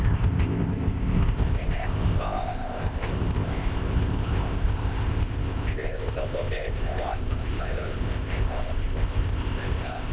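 Loud, steady drone of a skydiving jump plane's engine together with the rush of wind through its open door, heard from inside the cabin. Faint voices are buried under the noise.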